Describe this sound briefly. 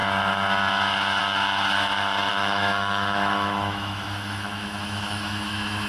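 Small twin-engine turboprop airplane running up its engines for takeoff: a steady propeller drone that grows louder throughout.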